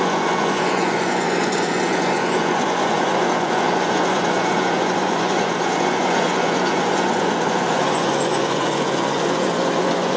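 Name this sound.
combine harvester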